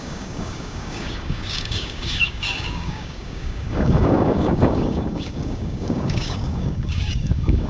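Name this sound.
wind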